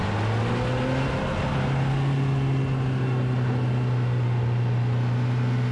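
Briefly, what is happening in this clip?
A 4x4's engine revving hard as it churns through deep mud, with mud flung from the spinning tyres.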